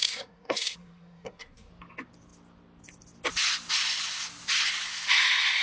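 Compressed air hissing into a scooter tyre through an air-chuck inflator with a pressure gauge. The hiss starts about halfway in, lasts about two and a half seconds and breaks off briefly once. Before it come a few sharp metal clicks of a socket on the wheel nuts.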